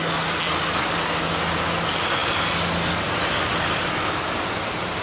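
A vehicle engine running under a steady rush of noise, its low hum weakening about halfway through.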